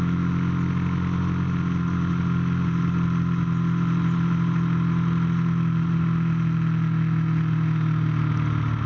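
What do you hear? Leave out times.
Onboard sound of a Triumph motorcycle's engine running at road speed with wind noise.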